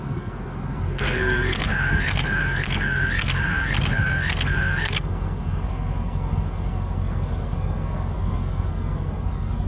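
Phone camera shooting a burst of photos: rapid shutter clicks, about four a second, starting about a second in and stopping after about four seconds, over a steady low rumble of idling vehicles.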